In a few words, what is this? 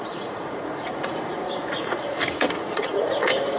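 birds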